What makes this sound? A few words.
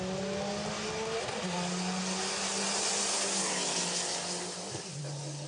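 race car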